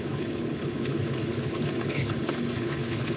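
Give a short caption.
Yau mak choi greens sizzling in a hot wok over a steady low hum.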